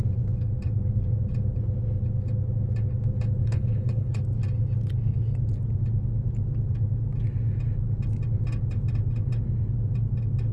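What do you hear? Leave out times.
Cabin noise of a car driving slowly on a narrow paved road: a steady low rumble from the engine and tyres, with scattered light clicks and rattles.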